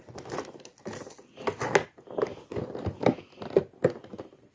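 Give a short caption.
Clear plastic toy packaging crinkling and crackling as hands handle and pull at it, with irregular crackles and snaps.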